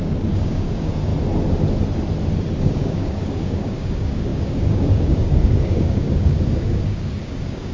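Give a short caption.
Thunder breaks suddenly and rolls on in a long, deep rumble that swells and fades several times.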